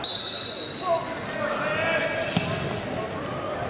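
Referee's whistle blown once: a single high-pitched blast about a second long that starts the wrestling bout. Voices follow, with a short knock about two and a half seconds in.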